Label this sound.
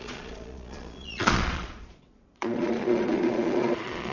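bandsaw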